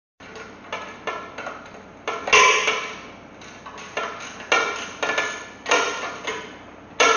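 Sharp metal clanks and knocks, some ringing briefly, as the steel legs and wheel brackets of a chicken plucker's base are handled and fitted; they start after about a second of silence, come at irregular intervals, and the loudest falls about two and a half seconds in.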